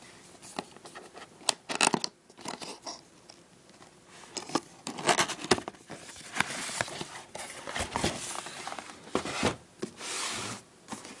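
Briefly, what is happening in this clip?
Cardboard power-supply box being opened by hand: cardboard rubbing and scraping in several long swishes, with scattered knocks and clicks.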